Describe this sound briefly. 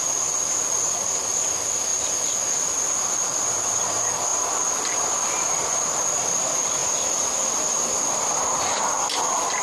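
Steady high-pitched trilling of insects, with a few sharp clicks and taps scattered through it.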